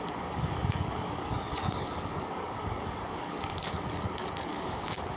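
Plastic shrink-wrap on a phone box crinkling as it is cut and pulled off, with scattered sharp crackles and clicks, the loudest near the end.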